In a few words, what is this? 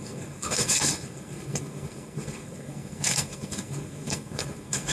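scissors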